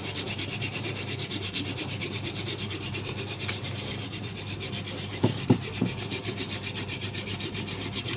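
Hand-drill friction fire: a long wooden spindle spun rapidly back and forth between the palms, its tip grinding in the notch of a small wooden fire board. It makes a fast, even rhythmic rubbing as the friction builds heat and dust, with a few short squeaks a little past halfway.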